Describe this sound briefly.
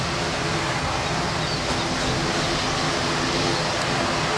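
Jet engines of an Airbus A320 airliner running as it rolls along the runway: a steady rush of noise over a low droning hum.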